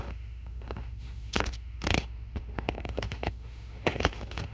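A run of irregular scrapes and sharp clicks over a steady low hum.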